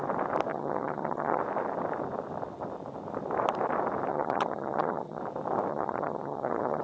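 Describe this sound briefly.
Wind buffeting the camera microphone: a loud, steady rushing noise, with a few faint ticks scattered through it.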